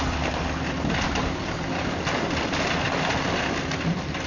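Excavator tearing into a building's upper storey: irregular cracking and crunching of splintering wood and debris, over the steady hum of the machine's diesel engine.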